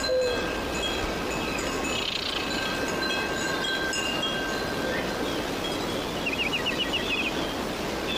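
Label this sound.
chimes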